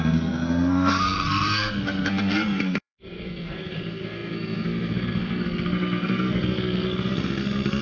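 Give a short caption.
Small child's motorcycle engine running as it is ridden, its pitch rising and falling with the throttle.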